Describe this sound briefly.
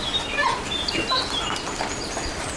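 Small birds chirping in the background: scattered short high calls and a brief trill, over a faint outdoor hush.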